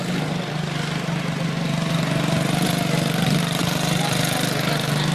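Quarter midget race car's small single-cylinder engine running steadily at racing speed, growing louder as the car passes close by around the middle, then easing off.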